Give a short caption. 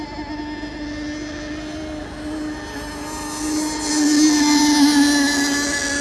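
Radio-controlled 4S electric sport hydroplane running laps: a steady high motor whine with hissing spray.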